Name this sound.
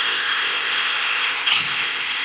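cordless drill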